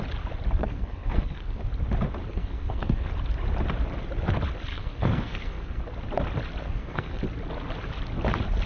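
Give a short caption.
Kayak moving across open water, with wind buffeting the microphone in a heavy, steady rumble and water splashing against the hull in irregular slaps.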